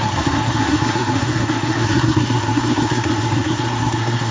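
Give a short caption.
2017 Ducati superbike's L-twin engine idling steadily.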